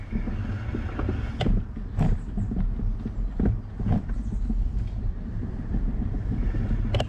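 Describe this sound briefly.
Mobility scooter rolling over paving: a steady low rumble with scattered sharp knocks and rattles as it goes over bumps.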